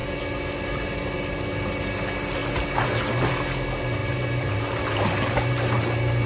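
Water splashing as a swimmer strokes through a pool, mostly from about two and a half seconds in, over a steady machine hum.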